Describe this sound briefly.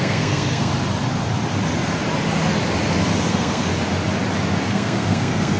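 Road traffic noise of cars and motorcycles running along the street.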